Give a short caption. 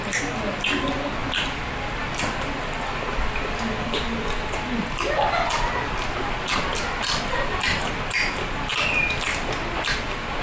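Close-miked wet chewing and lip smacking of chicken liver adobo being eaten by hand: a steady run of small moist clicks and smacks.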